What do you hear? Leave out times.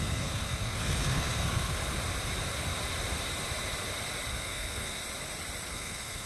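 Air rushing back into an evacuated vacuum chamber through its release valve: a loud, steady hiss that starts abruptly, heard from a recorder sitting inside the chamber.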